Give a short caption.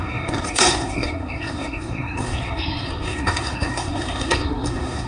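Small cardboard product box being opened and its contents handled.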